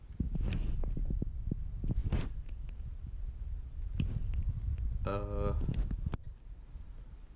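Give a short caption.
Rubbing, knocks and a heavy low rumble of handling noise as a cardboard shoebox lid is taken off and the box handled with the camera jostling, with sharp clicks scattered throughout.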